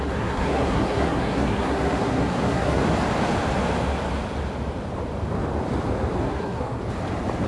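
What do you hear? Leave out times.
Sea waves washing.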